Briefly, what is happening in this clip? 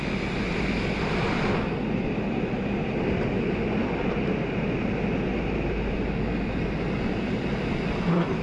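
Doosan portable air compressor running steadily with a deep, even hum.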